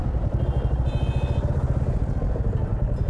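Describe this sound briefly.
Motorcycle engine running at low speed in crawling traffic, a dense, pulsing low note heard from the rider's seat.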